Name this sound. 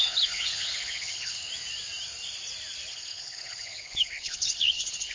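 birds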